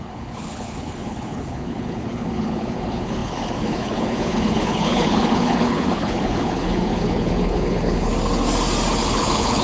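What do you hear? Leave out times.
Class 170 Turbostar diesel multiple unit arriving, its running noise growing louder as it draws into the platform.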